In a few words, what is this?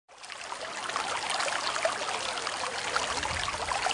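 running water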